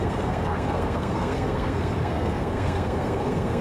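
An old Peter Witt-style tram heard from inside its wooden driver's cab while it runs along the rails: a steady rumble of wheels and running gear under an even low hum.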